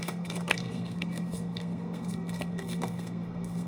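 A small deck of angel-number oracle cards being shuffled and handled in the hands: a quick run of card clicks and slaps in the first second, then a few scattered ones. A steady low hum runs underneath.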